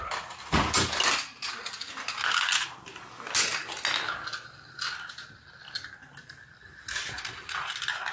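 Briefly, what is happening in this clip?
Glass marbles running through a GraviTrax plastic marble run: a continuous rattle of rolling on the track with many sharp clacks as marbles drop and knock against the pieces and each other.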